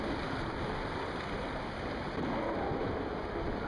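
Steady rush of wind and sea water, with wind buffeting the microphone in a low, uneven rumble.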